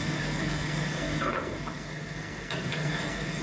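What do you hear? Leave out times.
Metal-spinning lathe running with a silver workpiece, a steady hiss with a faint high whine.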